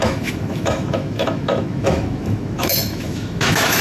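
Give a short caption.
Open-end spanner clinking and knocking against the metal fittings of a Melag 31B autoclave in irregular sharp clicks while the fittings are worked loose or tightened.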